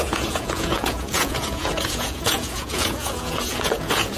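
Tear-away embroidery stabilizer being torn off around a stitched fabric piece: an irregular run of short papery rips and crackles mixed with fabric rustling.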